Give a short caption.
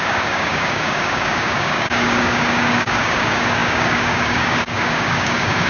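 Steady rain pouring down on leaves and a roof.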